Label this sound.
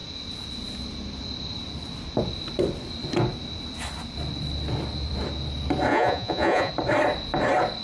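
wood scraper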